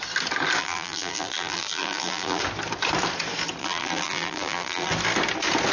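Irregular clicking and light rattling of plastic and metal printer parts as the scanner unit's support arm is fitted back onto its pin. It cuts off abruptly just before the end.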